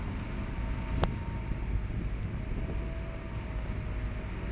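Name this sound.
excavator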